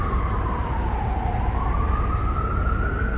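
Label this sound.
siren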